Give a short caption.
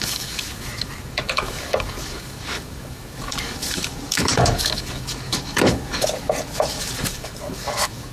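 Irregular light clicks, taps and rattles of hand tools and engine parts being handled while the ignition coil packs and their wiring are refitted.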